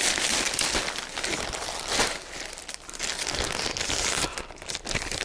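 Clear plastic clothing bag crinkling as it is handled and pulled open, with many irregular small crackles.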